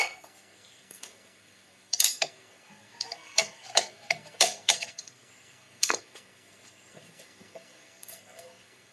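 Sharp metal clicks and knocks from the rear wheel hub and brake parts of an electric bike being worked by hand: one early, a quick cluster between about one and a half and four and a half seconds in, and a last one about five and a half seconds in.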